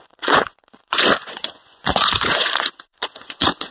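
Footsteps crunching through dry grass and brush, with twigs and stems scraping past, in irregular bursts.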